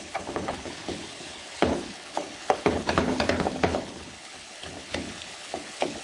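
Spatula stirring minced meat and onions in a frying pan, scraping and knocking irregularly against the pan over a light sizzle of frying.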